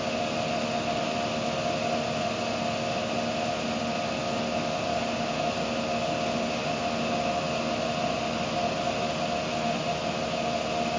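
Rice husks blown through a pipe by a husk-pumping machine, rushing out of the spout into a boat's hold. A steady machine hum with a few held tones over an even hiss, unchanging throughout.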